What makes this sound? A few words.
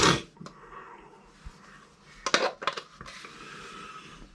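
batteries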